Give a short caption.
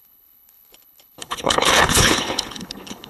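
A diver's entry splash into the sea, recorded from a dive camera that goes under with the diver.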